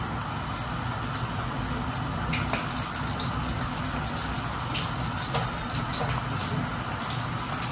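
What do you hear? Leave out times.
Maggi instant noodles simmering and bubbling in a frying pan on a gas stove, with a few short clicks of the utensils tapping the pan.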